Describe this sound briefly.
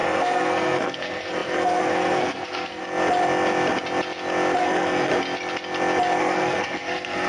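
Screw counting and packaging machine running: a steady mechanical hum with many short clicks and knocks from the working cycle.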